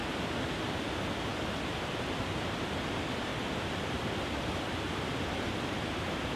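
A small waterfall spilling over a low rock ledge into a river pool, making a steady, even rush of water.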